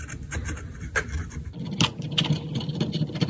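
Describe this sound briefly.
Wooden stick scraping and scratching along the edge of a mirror in its frame, clearing excess hot glue, with scattered small clicks and taps.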